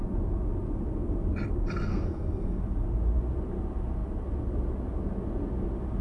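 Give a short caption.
Steady low rumble of a car's road and engine noise heard from inside the cabin while driving at speed, with a few brief clicks and rattles.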